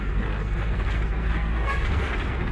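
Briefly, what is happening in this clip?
Steady low engine and road rumble heard from inside a moving vehicle's cabin, with road noise over the top.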